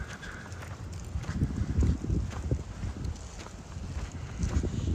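Footsteps of a walker on a concrete sidewalk, soft irregular thuds over a low steady rumble.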